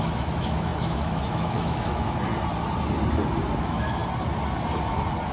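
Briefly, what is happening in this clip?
Kawasaki C151 metro train running between stations, heard from inside the car.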